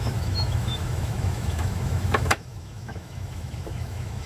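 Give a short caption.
Steady low rumble of outdoor background noise, with a handful of light clicks and knocks from hand tools on bamboo being marked out.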